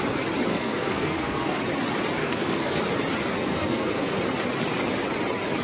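Fast-flowing floodwater rushing down a street, a loud, steady, even rush of water.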